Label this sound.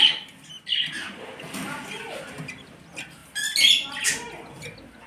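nestling bird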